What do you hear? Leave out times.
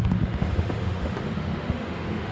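Low engine rumble of a motor vehicle fading away over a steady background noise.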